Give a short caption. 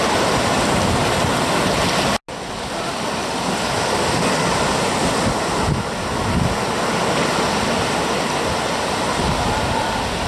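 Sea waves washing on a beach, with wind buffeting the microphone.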